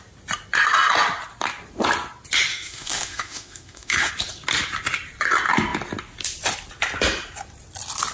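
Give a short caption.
Hands squishing and pulling sticky slime: an irregular run of wet crackles and pops, with a few longer tearing sounds as the slime is pulled apart.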